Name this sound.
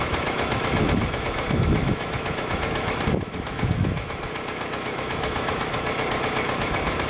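moped engine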